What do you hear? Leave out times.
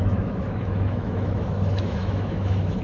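Calm sea washing against shore rocks, with the low, steady hum of a distant boat engine underneath.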